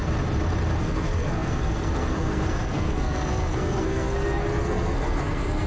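Quest Kodiak's Pratt & Whitney PT6A turboprop running at low taxi power with the propeller turning: a steady low drone, with a thin high whine that rises slightly and falls back near the end.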